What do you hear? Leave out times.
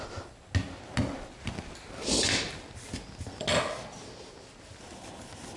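Short rubbing strokes and light knocks as a plastic fondant smoother is worked over fondant on a cake board.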